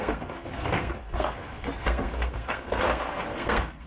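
Large cardboard box being torn open by hand: irregular ripping and crumpling of the cardboard flaps, with some rough handling noise.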